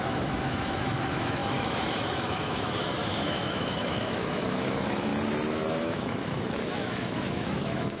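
Loud, steady street noise of running car and motorcycle engines with voices mixed in; one pitched sound rises about halfway through.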